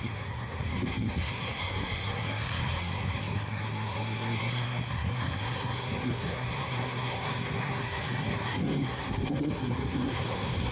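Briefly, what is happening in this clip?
Kubota DC-105X combine harvester's diesel engine running steadily as it cuts rice.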